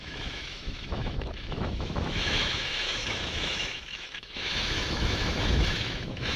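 Wind buffeting the microphone of a skier's body-worn camera during a downhill run, with the hiss of skis sliding on snow. The hiss gets louder about two seconds in and again about four and a half seconds in.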